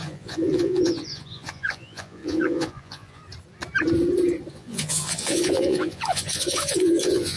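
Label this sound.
bird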